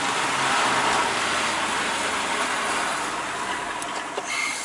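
Car engine heard from inside the cabin, loud under hard acceleration at first, then easing off so that the engine and road noise gradually die down over the next few seconds.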